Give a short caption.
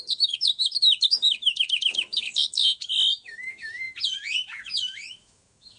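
Male house finch singing: long, fast, warbling phrases full of quick trills, given in about four bouts with short pauses between them.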